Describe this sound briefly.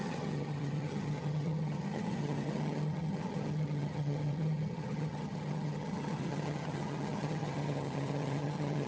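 Jeep Wrangler Rubicon's engine running at low speed as it crawls over rocks and ruts, the revs rising and falling again and again under the throttle.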